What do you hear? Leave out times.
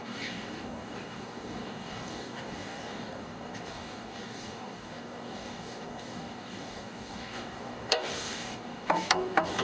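Metal tongs and spoon scraping and clicking on a hot rolled-steel griddle top as seasoning paste is spread across it with a towel, over a steady background hiss with a faint hum.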